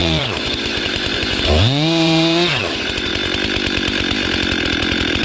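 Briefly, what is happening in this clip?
Gas chainsaw felling a standing tree: the engine is throttled up into the cut and let back down to idle again and again, its pitch wavering and sagging as the chain bites into the trunk.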